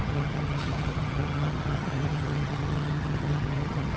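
Steady city street traffic: an even low rumble of engines and tyres from the road below.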